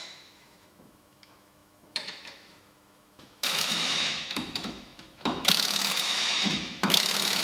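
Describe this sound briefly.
A car wheel is lifted onto its hub with knocks and scrapes.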